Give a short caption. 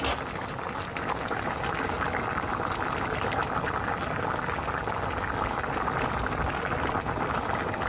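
Spicy abalone stew boiling hard in a pot, a steady bubbling.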